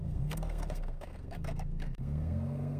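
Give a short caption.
Car engine running with a steady low hum as the car creeps forward and its tyre crushes small objects, giving a series of sharp cracks and crunches. The sound changes abruptly a couple of times where the shots are cut together.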